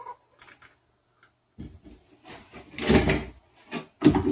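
Metal hand plastisol injector being drawn full from a cup of liquid plastisol and handled: a faint squeak near the start, then three short bouts of scraping and clattering in the second half.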